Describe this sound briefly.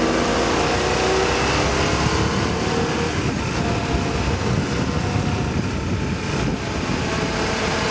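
Motorcycle engine running on the road with wind rushing over the microphone.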